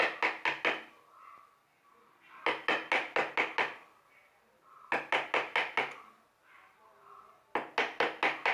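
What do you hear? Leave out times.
Carving chisel driven into a wooden block by a mallet, in bursts of six to eight quick taps with short pauses between the bursts.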